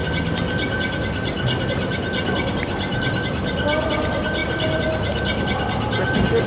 Grachtengordel-Zuid, Amsterdam, Niederlande - Herengracht Utrechtsestraat, Amsterdam - Amsterdam Light Festival.
Herengracht Utrechtsestraat, Amsterdam - Amsterdam Light Festival.
[Hi-MD-recorder Sony MZ-NH900, Beyerdynamic MCE 82]